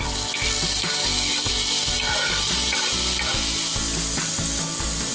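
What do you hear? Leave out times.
Diced tomatoes, shallots and garlic sizzling in a stainless steel frying pan as they are stirred, with a few clinks of the utensil against the pan.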